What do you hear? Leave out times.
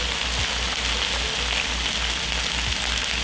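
Stir-fry of chicken and vegetables sizzling steadily in a hot electric wok as sesame sauce is poured into it, with faint scattered crackles.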